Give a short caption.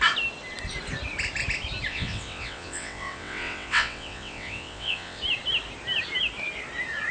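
Tui singing faintly: a continuous run of short, varied whistled notes mixed with sharp clicks.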